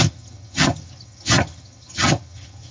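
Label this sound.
knife chopping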